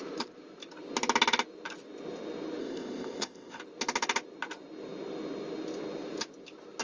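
Chicken wire mesh rattling in three short bursts of rapid metallic clicking, each about half a second long and about three seconds apart, as it is tugged and shifted over the frame. Between the bursts there is only faint room noise.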